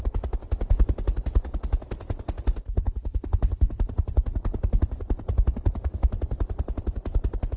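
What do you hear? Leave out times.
Loud, continuous low rumble with dense, irregular crackling.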